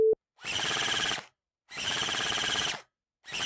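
A short steady test-tone beep, then a telephone bell ringing three times, each ring about a second long with short pauses between.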